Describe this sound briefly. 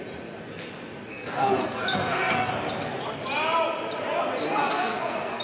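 Basketball game sounds on a gym's hardwood court: the ball bouncing, sneakers squeaking and voices echoing in the large hall.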